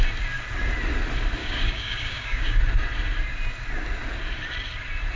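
Skis scraping and hissing over packed snow during a fast downhill run, with wind buffeting the camera microphone in an uneven low rumble, strongest at the start and about three seconds in.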